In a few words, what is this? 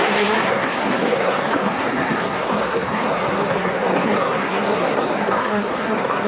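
river rapids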